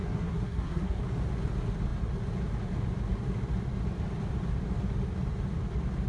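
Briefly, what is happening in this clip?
Steady road noise heard inside a vehicle cabin at motorway speed: a continuous low rumble of tyres and engine with a haze of wind noise over it.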